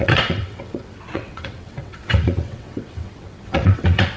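A spatula knocking and scraping against a stainless steel mixing bowl: a series of short knocks and clicks in small clusters.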